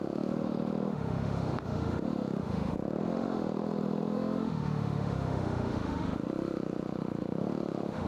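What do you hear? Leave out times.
Yamaha WR250R dual-sport's 250 cc single-cylinder four-stroke engine under way, its revs rising and falling continually, with scattered knocks and rattles from the bike.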